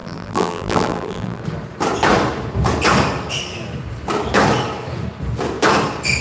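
Squash rally: a squash ball cracking off rackets and the court walls about once a second, with shoes squeaking briefly on the court floor between shots.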